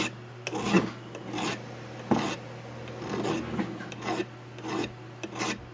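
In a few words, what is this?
metal file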